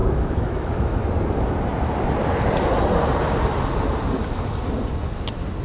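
Dual-rear-wheel pickup truck driving past close by, its tyre and road noise swelling to a peak about two and a half to three and a half seconds in and then fading, over a low wind rumble on the microphone.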